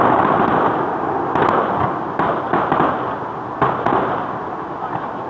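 Fireworks shells bursting: a loud bang right at the start, then a string of sharp bangs over a crackling haze for about four seconds, thinning out near the end.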